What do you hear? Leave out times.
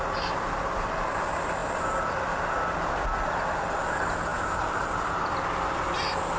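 Steady pond-side ambience: a dense, even noisy background with frog croaking mixed in, and a few brief high chirps.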